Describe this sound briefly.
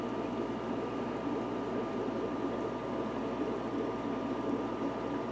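Aquarium sponge filter and its air pump running: a steady hum with a constant, even bubbling of water.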